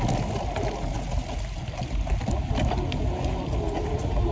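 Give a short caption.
Bicycles rolling over a dirt trail strewn with dry leaves: a steady low rumble of tyres and riding noise, with a few sharp knocks and rattles from bumps.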